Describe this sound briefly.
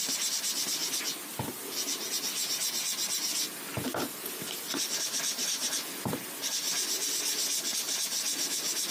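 An inked foam finger dauber rubbed over a paper art card to blend ink.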